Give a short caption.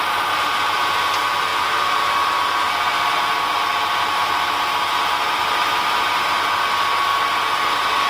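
Metal-turning lathe running steadily with a whine from its drive, while a hand radiusing tool is held against the spinning steel connecting rod.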